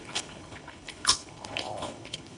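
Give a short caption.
A person biting and chewing food, with sharp crunching clicks.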